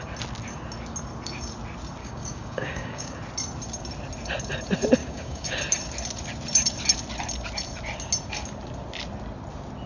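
Two small dogs tussling over a toy: a short high whine at the start, a few breathy dog sounds, and scattered clicks and rustles of paws scrambling over dry leaves and grass.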